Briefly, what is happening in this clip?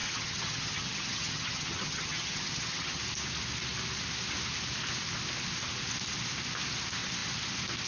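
Steady rain falling: a dense, even hiss of drops.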